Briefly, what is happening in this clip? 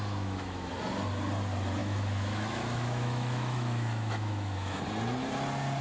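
Mahindra 4x4 jeep's engine revving under load off-road, its pitch rising and falling.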